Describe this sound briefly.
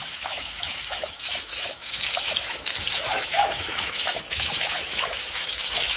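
Water running steadily from an outdoor garden tap and splashing on the ground while a dog drinks from the stream.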